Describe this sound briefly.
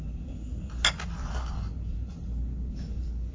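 A few light, sharp snaps and clicks as fresh basil leaves are picked off their stems over a bowl of pho, over a steady low hum.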